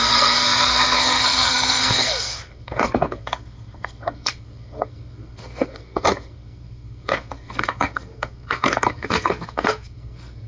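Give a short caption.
Plastic parts of a 2191 upright vacuum cleaner being handled and forced together during reassembly: scattered clicks, knocks and rubbing as a part is worked into place.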